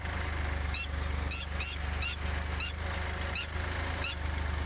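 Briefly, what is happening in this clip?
Tractor engine running steadily while a red-wattled lapwing screeches over and over in rapid, shrill alarm calls.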